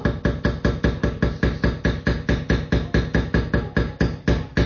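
Wooden spoon knocking against the sides of a metal cooking pot while stirring briskly: an even run of about five or six knocks a second, each with a short ring from the pot.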